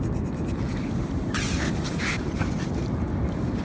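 A brass razor-clam gun being worked out of wet beach sand: two short squelching, scraping bursts about one and a half seconds in, then a sharp click near the end, over a steady low rumble.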